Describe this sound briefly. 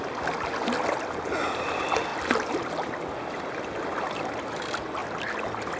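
River water swirling and splashing as a hooked winter steelhead thrashes at the surface close by, with scattered small splashes over a steady wash of moving water.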